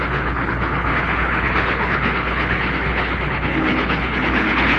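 Steam-hauled freight train running on the rails: a steady rushing noise with a fast, even beat.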